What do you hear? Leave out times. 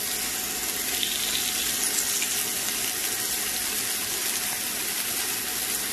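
Butter, oil and garlic sizzling steadily in a non-stick frying pan as whole shell-on shrimp are laid in with metal tongs, with a few light clicks of the tongs against the pan.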